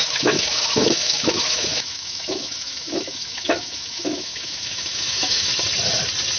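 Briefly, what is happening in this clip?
Turmeric-coated fish pieces sizzling in hot oil in a wok, with a steady frying hiss.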